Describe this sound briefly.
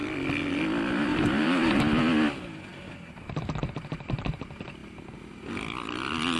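Motocross bike engine heard from on board, revving up and easing off over and over as the rider works the throttle and gears around the dirt track.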